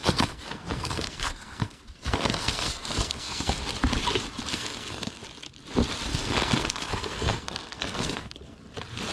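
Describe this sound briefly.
Hands rummaging through old stored belongings: paper and plastic crinkling and rustling, with irregular knocks and clatter of objects being picked up and set down.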